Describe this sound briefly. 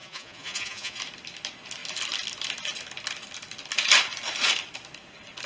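Plastic wrapper on a marshmallow treat crinkling as it is handled and pulled open.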